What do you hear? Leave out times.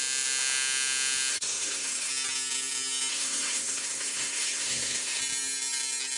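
TIG welding arc on quarter-inch aluminium.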